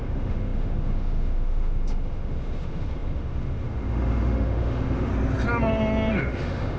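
Steady low rumble of a heavy truck's engine and tyres, heard from inside the cab while driving at road speed. A man's voice briefly sounds about five and a half seconds in.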